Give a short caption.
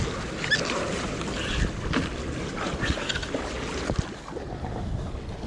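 Wind buffeting the microphone on a small fishing boat at sea, with water sloshing and a few sharp knocks scattered through.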